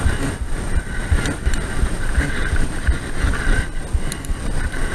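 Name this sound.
mountain bike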